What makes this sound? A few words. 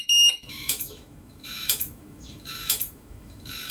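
electric fence energizer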